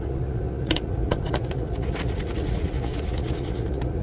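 Hands handling paper pieces and a stencil on a craft mat: faint, scattered taps, rustles and scratches, with a sharper click about a second in.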